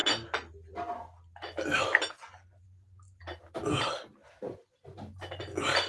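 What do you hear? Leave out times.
Metal plates of chrome adjustable dumbbells clinking over and over as they are lifted and lowered through repeated reps, with hard exhales between.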